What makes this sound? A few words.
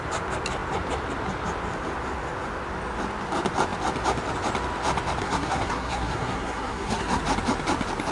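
palette knife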